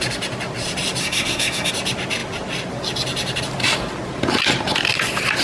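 Sakura brush pen tip scratching across sketch paper in quick, short strokes as it fills in a solid black area. About four seconds in comes a cluster of louder, sharper scratches.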